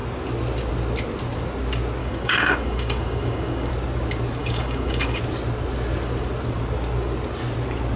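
Small plastic clicks and taps as the plastic projector head of a projection clock is handled and pried at, with one louder click about two seconds in.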